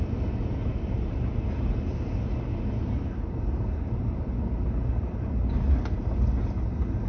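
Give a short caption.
Car driving slowly, heard from inside the cabin: a steady low rumble of engine and tyre noise.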